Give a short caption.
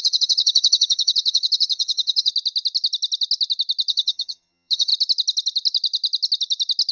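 Cililin (crested jay) giving its call.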